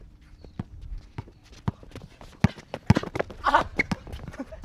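Basketball bouncing and players' footsteps on an outdoor court: a string of irregular sharp thuds, the loudest about three seconds in. A brief shout comes between three and four seconds in.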